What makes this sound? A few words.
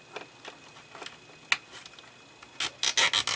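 cable tie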